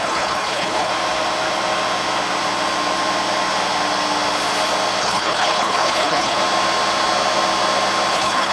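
Geeetech wooden Prusa i3 3D printer running, a steady hum with a clear whine held throughout.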